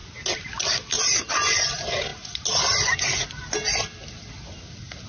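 Whole spices (bay leaves, cinnamon, cardamom, cumin seeds) sizzling in hot oil in a metal karahi as they temper, while a spoon stirs them, scraping and knocking against the pan several times. The stirring stops and the sizzle goes quieter about three and a half seconds in.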